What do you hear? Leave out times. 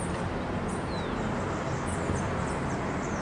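Small birds chirping: many short, high-pitched chirps and a few brief whistles scattered throughout, over a steady outdoor background noise.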